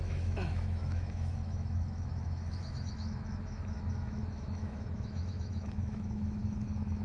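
A steady low hum like an idling engine, with a couple of short runs of faint high chirps about two and a half and five seconds in.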